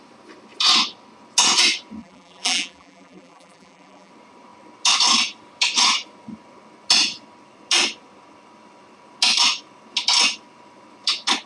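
Kitchen knife cutting pineapple into small pieces on a cutting board: about fifteen short chopping strokes at irregular intervals, some in quick pairs.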